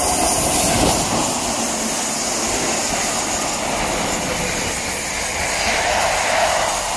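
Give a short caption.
Container freight train hauled by Freightliner Class 86 electric locomotives running through the station close by: a continuous rumble of steel wheels on the rails and the rattle of the container flat wagons passing.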